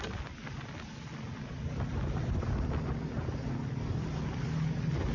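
Motorboat engine running steadily, with wind buffeting the microphone and water rushing past the hull.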